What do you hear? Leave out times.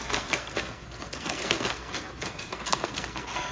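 Aluminum foil crinkling and crackling as it is pulled open from around a rack of smoked beef ribs, in irregular bursts with a couple of short lulls.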